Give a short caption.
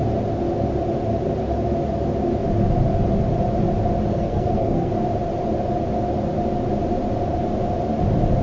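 Dark ambient drone.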